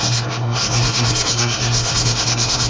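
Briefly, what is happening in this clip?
Propeller blade being hand-sanded with fine sandpaper in quick back-and-forth rubbing strokes.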